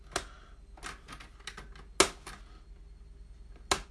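A few sharp plastic clicks and taps from a paper trimmer as its cutting rail is handled and cardstock is lined up under it, the loudest click just past two seconds in.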